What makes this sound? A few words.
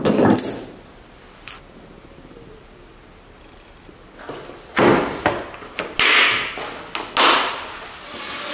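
ratchet wrench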